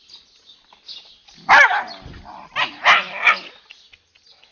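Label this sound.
dog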